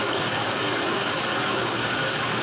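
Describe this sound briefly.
Silence.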